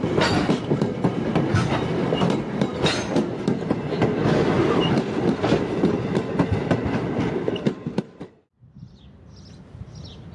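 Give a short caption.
Heritage steam train's passenger cars rolling past close by, steel wheels clicking steadily over the rail joints with a dense rumble and rattle.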